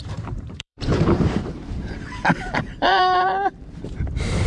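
A man's drawn-out whoop of excitement, held for most of a second about three seconds in, between bursts of rushing noise.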